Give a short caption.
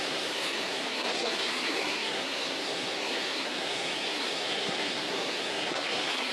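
Shallow stream running steadily over stones, a constant rushing, with short sharp clicks here and there.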